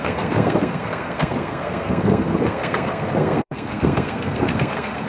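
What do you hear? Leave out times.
Truck-mounted roofing conveyor running: a steady engine drone with chain rattle and many small clicks, and wind buffeting the microphone.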